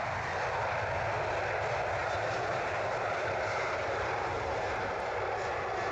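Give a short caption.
Boeing 737-800 jet, its twin CFM56-7B turbofans running at takeoff thrust during the takeoff roll.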